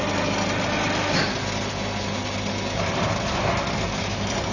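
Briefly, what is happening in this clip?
Small stainless steel screw oil press running.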